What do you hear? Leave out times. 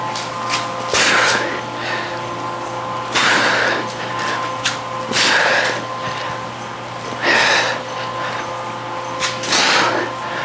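A person's forceful breaths during a set of dumbbell shoulder presses.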